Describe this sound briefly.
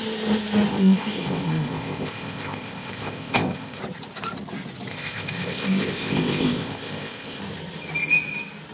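The QS180 electric motor of a converted Yerf-Dog Spiderbox go-kart, whining as the kart drives off.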